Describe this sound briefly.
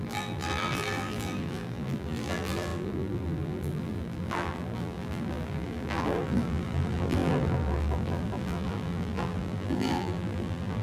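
Kitchenware clinking and knocking.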